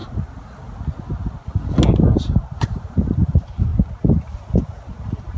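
Wooden beehive parts knocking and scraping as the shim is lifted off and a frame is pulled from the box, with a few sharp knocks in the middle and a low uneven rumble underneath.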